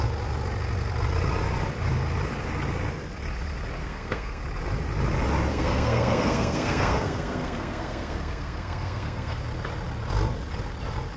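Diesel engine of a JCB backhoe loader running as the machine drives, getting louder for a couple of seconds about halfway through as it passes close by.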